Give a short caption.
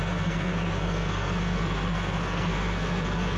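Kioti tractor's diesel engine running steadily while its front loader lifts and dumps dirt.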